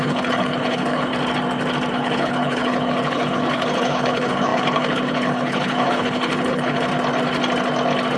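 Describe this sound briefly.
HP 7585B pen plotter drawing dots: a fast, continuous pecking of the pen dropping onto and lifting off the paper for each dot, over a steady hum.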